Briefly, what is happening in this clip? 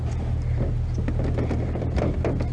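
Water splashing and trickling as a hooked largemouth bass is played in to the side of the boat, with a few light clicks and a steady low hum underneath.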